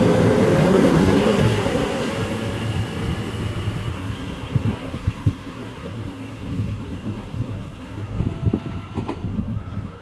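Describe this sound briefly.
JR West 223 series 2000-番台 electric train pulling away from the platform.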